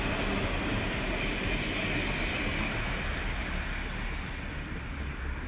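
Train passing: a steady rumble and rush of noise that eases off after about four seconds.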